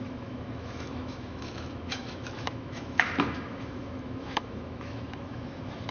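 Scissors cutting through a sheet of cardboard: several crisp snips at irregular intervals a second or so apart.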